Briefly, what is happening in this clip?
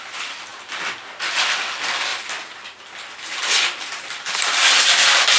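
Clear plastic wrapping crinkling as it is pulled off a pet treat dispenser, in several bursts.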